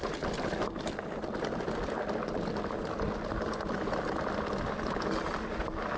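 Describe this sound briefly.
Wind buffeting the microphone of a mountain bike in motion, mixed with tyres rolling over a gravel and dirt track. Scattered short clicks and knocks come from the bike rattling over the bumps.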